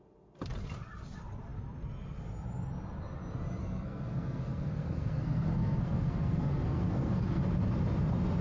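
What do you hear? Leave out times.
Inside the cabin of a Tesla Model S Plaid on a hard drag-strip pass.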